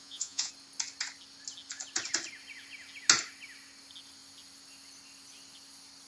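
Computer keyboard typing: a short run of key clicks as a terminal command is entered, then one louder key press just before three and a half seconds in, the Enter key that runs the script. A faint steady hum underneath.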